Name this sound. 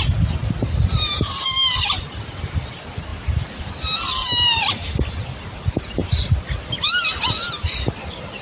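lapwing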